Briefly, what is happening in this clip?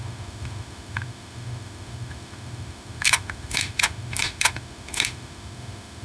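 Irregular sharp clicks, taps and short crunchy rattles: a hard plastic toy shark's jaws picking up candy-coated chocolates (M&M's), with the candies clacking against the plastic. A faint steady low hum runs underneath.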